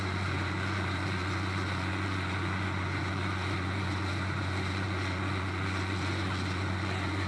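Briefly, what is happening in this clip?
Truck-mounted borewell drilling rig running steadily while drilling: a loud, constant low engine drone with a hiss over it, unchanging throughout.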